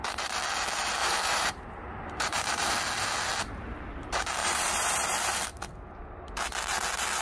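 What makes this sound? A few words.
welder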